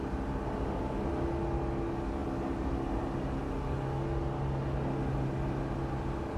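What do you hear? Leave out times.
New York City subway station ambience: a steady mechanical hum with several held low tones over a noisy background, from trains and station machinery.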